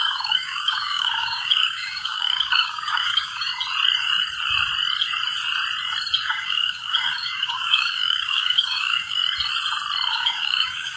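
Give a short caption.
A steady, dense chorus of calling animals, much like a frog chorus, running unchanged throughout.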